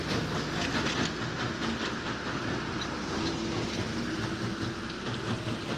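Heavy diesel machinery running close by, a steady low rumble with a rattling clatter; a steady hum joins in about halfway through.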